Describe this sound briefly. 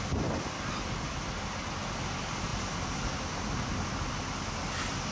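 Fire apparatus diesel engines idling: a steady low engine drone, with a few light clicks and indistinct voices over it.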